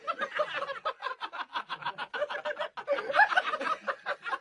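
A person laughing in a long, unbroken run of quick pulses.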